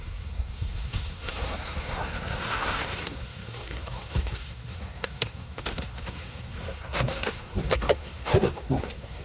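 Wet, foamy powder paste crackling and squelching around a sponge in the container, in scattered small clicks and wet pops that grow busier in the second half, over a steady low outdoor rumble.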